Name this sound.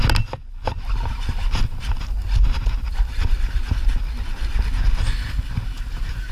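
microphone noise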